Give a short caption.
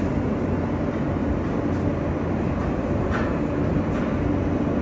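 Inside an R143 subway car pulling out of the station: a steady rolling rumble of the train.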